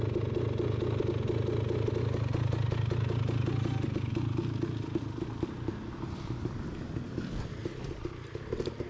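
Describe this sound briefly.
Dirt bike engine running with a steady, closely spaced putting beat.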